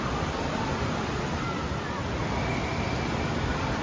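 Water park din: a steady rush of running and splashing water from the slides and pools, with faint distant voices and shouts.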